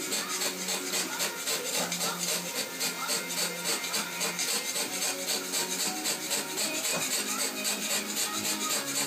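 Hand scraper stroking along the cast-iron rear way of a Schaublin SV52 milling machine column: a steady run of short, rasping scraping strokes, the repeated cuts of hand scraping the way flat.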